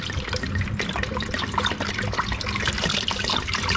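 Antifreeze trickling and splashing from the quad bike's disconnected radiator hose into a bucket, a steady uneven dribble full of small drips. The radiator cap is still closed, which keeps the flow slow.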